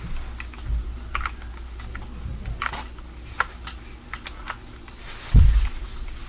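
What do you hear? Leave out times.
Irregular light clicking and tapping, like typing on a keyboard, broken by several dull low thumps.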